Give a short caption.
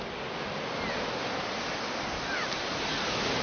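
Surf breaking and washing on a beach, with wind on the microphone.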